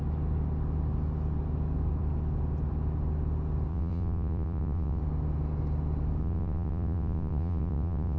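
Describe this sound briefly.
Vehicle engine pulling steadily under load with tyre and road noise, heard from inside the cabin while climbing a long steep grade.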